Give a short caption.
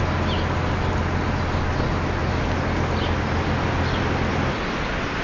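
Short, scattered bird chirps over a steady outdoor hiss.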